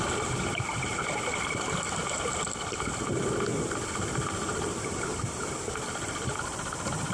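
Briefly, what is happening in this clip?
Muffled underwater sound from a camera submerged in a river.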